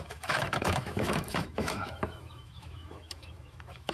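Pleated paper air filter being pulled out of a Toyota Corolla's plastic airbox: a quick run of rustling and scraping with a few sharp clicks over the first two seconds, then it goes quiet.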